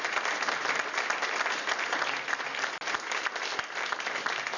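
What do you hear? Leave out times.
Audience applause: many hands clapping in a steady, dense patter.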